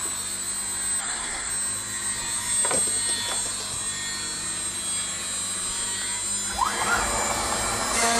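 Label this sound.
CNC router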